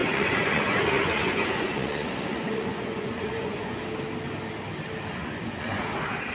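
Road traffic led by heavy trucks, a Kenworth and a dump truck, driving away up the road: steady engine and tyre noise with a constant hum, slowly fading. A car passes close about five and a half seconds in.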